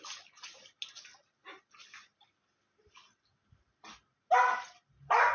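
A dog barking while swimming: one bark trailing off at the start, then a quick run of three short barks near the end.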